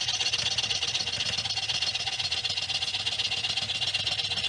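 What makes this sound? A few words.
power tool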